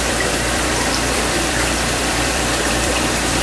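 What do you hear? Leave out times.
Steady rush of water running into an aquarium tank, with pump noise and a low, even hum underneath and a few faint bubbly ticks.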